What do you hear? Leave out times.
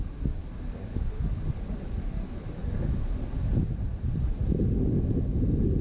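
Heavy rain in a summer downpour, with wind buffeting the microphone.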